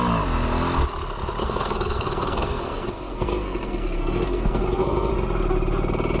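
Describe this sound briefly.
Two-stroke enduro motorcycle engine ridden on a dirt trail.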